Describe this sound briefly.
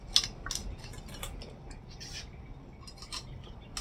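Cleaver blade scraping and slicing through a wolf herring along its backbone on a wooden board, filleting the fish, with occasional light knocks.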